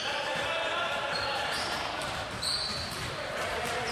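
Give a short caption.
Basketball being dribbled on a hardwood gym floor, with sneakers squeaking in short high chirps as players run and cut, the sound echoing around a large gymnasium.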